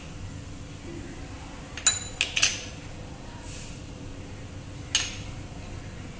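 Small spice bowls clinking against a white mixing bowl as powdered spices are tipped out: about five light clinks, three in quick succession near the middle.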